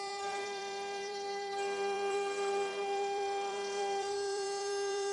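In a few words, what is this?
CNC router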